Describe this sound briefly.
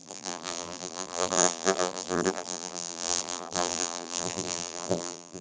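Polystyrene foam packing and cardboard scraping and creaking against a cast-iron sewing machine head as it is worked loose and lifted out of its box.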